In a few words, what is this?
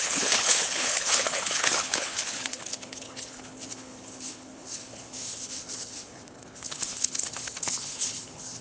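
grass rustling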